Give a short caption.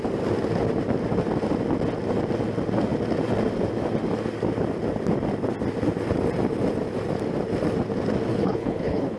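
Motorcycle engine running steadily at cruising speed on the move, with wind rushing over the microphone.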